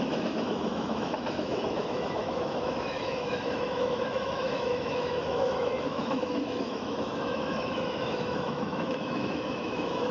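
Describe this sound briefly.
Norfolk Southern freight train rolling past: a steady, loud rumble and clatter of the cars' wheels on the rail, with a wavering ringing tone from the wheels.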